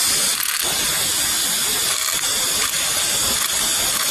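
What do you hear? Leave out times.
Corded electric drill running steadily while boring into wooden boat planking, heard as a thin, faint, even whir with a few light clicks.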